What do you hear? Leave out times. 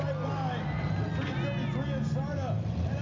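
Several demolition derby compact cars' engines running and revving hard as the cars drive and ram each other on a muddy dirt track, with crowd voices shouting over the engine noise.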